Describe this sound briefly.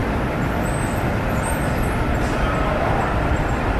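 Lisbon Metro train running.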